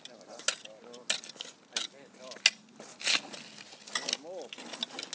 Cloghcarrigeen East, Co. Tipperary, Ireland - Richard Digging
Sounding Lines
by artists Claire Halpin and Maree Hensey
31 March, 11:01